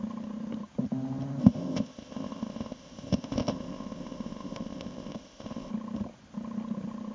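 A snorkeler's breathing picked up underwater: a steady hum that breaks off and starts again every second or two, with a few sharp clicks, the loudest about three and a half seconds in.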